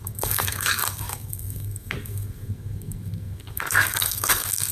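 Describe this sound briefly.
Slime being squeezed and poked by hand, giving crunchy crackles and sticky popping clicks in irregular clusters. There is a short lull.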